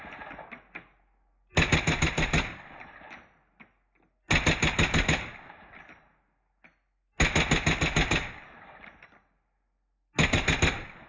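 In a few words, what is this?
rifle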